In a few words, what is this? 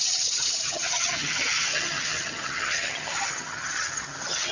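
pouring concrete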